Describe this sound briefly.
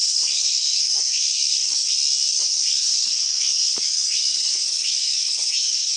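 Summer forest insects, most likely cicadas, keep up a steady high shrill drone.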